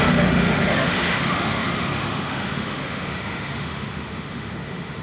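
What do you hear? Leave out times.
A motor vehicle passing close on a road.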